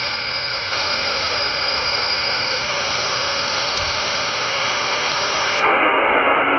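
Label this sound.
radio receiver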